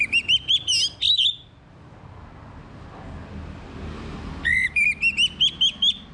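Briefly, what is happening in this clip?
Orange-headed thrush singing.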